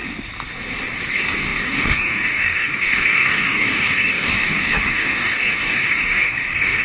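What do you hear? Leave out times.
Snowboard sliding and carving down a groomed run of chunky snow: a continuous scraping rush of the board on the snow mixed with wind on the camera microphone, swelling and easing with the turns.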